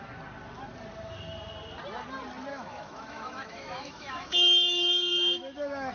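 A vehicle horn sounds one loud, steady note for about a second near the end, over people's chatter. A fainter, shorter horn-like tone comes about a second in.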